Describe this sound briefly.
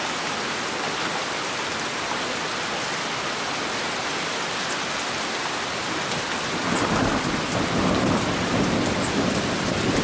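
Heavy rain falling steadily.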